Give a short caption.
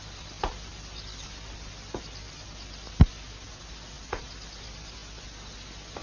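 Steady hiss of an old film soundtrack, broken by a few scattered short clicks and thuds.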